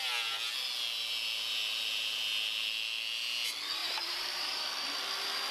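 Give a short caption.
Angle grinder with a cutting disc running and cutting through a plastic 5-gallon bucket: a steady high whine whose pitch drops and climbs back a few times as the disc bites into the plastic.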